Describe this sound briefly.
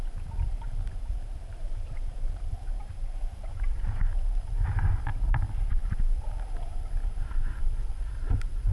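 Muffled underwater rumble of water moving over a camera housing as a freediver descends.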